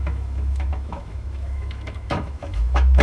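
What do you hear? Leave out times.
Irregular clicks and taps of the halogen oven lid's plastic casing being handled and pressed into place.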